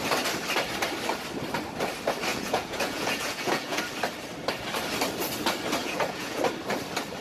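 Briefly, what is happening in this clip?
A Pakistan Railways passenger coach running along the track, heard from its open doorway: a steady rushing noise with a rapid clickety-clack of the wheels over rail joints.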